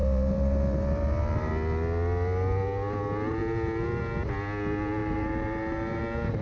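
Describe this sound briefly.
Yamaha R1 race bike's crossplane inline-four engine at racing speed: revs climb hard under acceleration, dip briefly at upshifts and fall away on braking and downshifts into corners, several times over.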